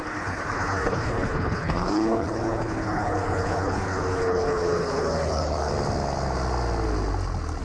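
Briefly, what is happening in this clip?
Stock exhaust of an Alfa Romeo Giulia Quadrifoglio's 2.9-litre twin-turbo V6, heard at the tailpipes while driving: the engine accelerates with its pitch climbing and dropping back at each gear change.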